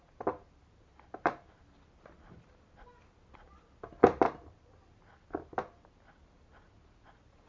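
Hands kneading and squeezing a ball of oatmeal bait dough: a few short squishing sounds, some in pairs, the loudest about four seconds in.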